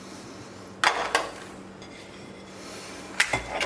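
A ceramic bowl knocking against a bamboo cutting board as a ball of dough is turned out of it. There are two sharp knocks about half a second in and a quick cluster of knocks near the end.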